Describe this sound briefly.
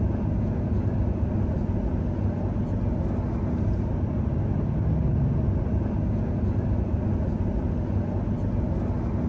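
Komatsu PC200 excavator's diesel engine running steadily.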